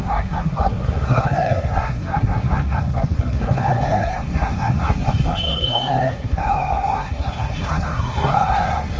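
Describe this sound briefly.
Many motorcycle engines running together in a slow convoy, with a crowd of riders shouting over them.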